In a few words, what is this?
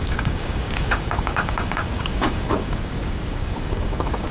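metal charms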